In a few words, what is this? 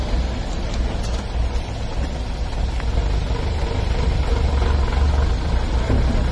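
car engine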